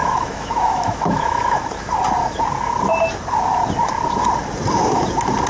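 A wild animal's call repeated steadily, about three calls every two seconds, each a short level note with a lower, slightly falling note beneath it. A single sharp knock comes about a second in.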